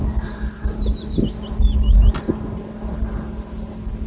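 A small songbird singing a quick run of high, wavering chirps for about two seconds, over a low, uneven rumble of wind on the microphone.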